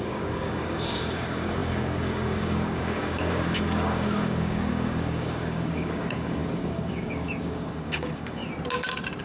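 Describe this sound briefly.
A rusty steel chisel being handled and set against a concrete floor.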